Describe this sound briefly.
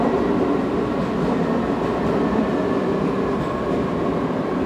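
Red DB S-Bahn electric train moving through the station: a steady rumble of wheels on rail, with a faint steady whine above it.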